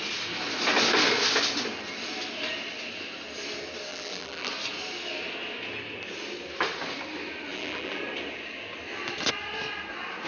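Aluminium foil crinkling and a disposable foil roasting pan being handled as a foil-covered ham is lifted out of an oven and carried, with a few knocks and a sharp click about nine seconds in.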